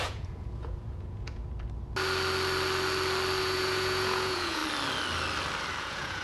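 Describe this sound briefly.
Corded electric jigsaw cutting PVC pipe: after a few light knocks.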